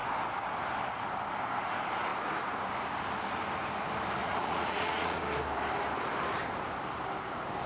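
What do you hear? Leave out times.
Steady motorway traffic: tyre noise and the diesel engines of lorries and cars driving past.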